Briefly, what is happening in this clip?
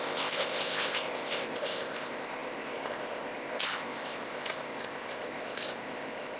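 Backing being peeled off a strip of adhesive tape.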